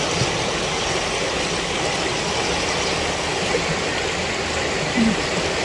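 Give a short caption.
Steady rushing of a river flowing over rocks.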